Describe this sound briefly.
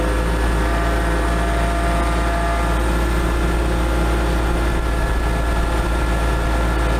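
Caterpillar C7 diesel engine of a bucket truck running steadily at raised speed, powering the aerial's hydraulics while the boom moves.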